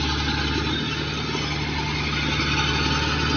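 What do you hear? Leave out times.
Engine of a tractor hauling a trailer loaded with rice sacks, running steadily and growing gradually louder as it draws closer, with a combine harvester's engine running alongside.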